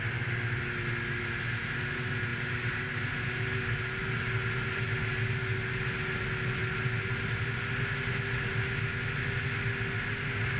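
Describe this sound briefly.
Polaris Indy 500 snowmobile's two-stroke twin engine running steadily at trail cruising speed.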